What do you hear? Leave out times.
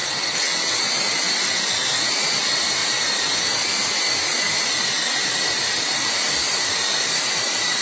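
Esky Co-Comanche coaxial electric RC helicopter in flight: a steady high motor whine over the rushing hiss of its twin rotors, its pitch wavering slightly.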